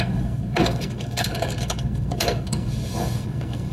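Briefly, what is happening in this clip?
Scattered small clicks and rustles from the hand-threading of a strain relief nut onto a dishwasher's metal junction box, with the power cord wires being handled against the sheet metal.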